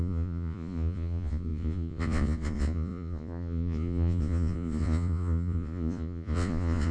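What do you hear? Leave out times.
A vehicle engine running steadily with wind buffeting the microphone, and scattered knocks and rattles over it.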